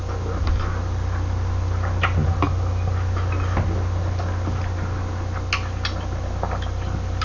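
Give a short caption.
Chopsticks clicking and tapping against a saucepan, with scattered sharp clicks, as they stir and lift noodles and rice cakes. A steady low hum runs underneath.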